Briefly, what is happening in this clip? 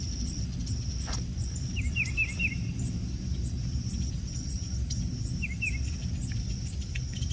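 Insects buzzing steadily.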